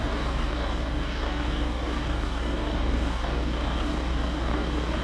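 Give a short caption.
Ranger gyrocopter's pusher engine and propeller running steadily at low taxi power.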